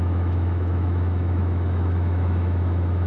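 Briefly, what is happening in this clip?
Steady low drone of engine and road noise inside the cabin of a moving Suzuki Escudo, even in level throughout.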